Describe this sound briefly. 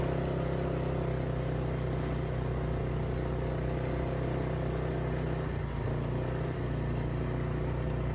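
Polaris Sportsman 570 ATV's single-cylinder engine running under way.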